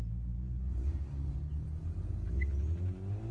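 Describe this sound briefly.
Mazda rotary-engined cars moving at low speed, their engines running with throttle blips.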